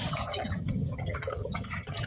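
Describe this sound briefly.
A flock of young poultry feeding at a trough, with irregular sharp pecking clicks and wet, splashy dabbling sounds.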